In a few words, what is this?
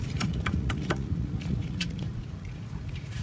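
net handling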